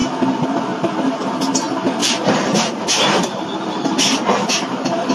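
Sledgehammer blows on a steel punch driven into a red-hot iron block: a run of about ten sharp metal strikes, a few a second, between about one and four and a half seconds in, over a steady background machinery hum.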